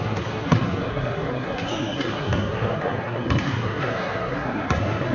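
A basketball bouncing a few times on a hardwood gym floor, the bounces spaced out unevenly.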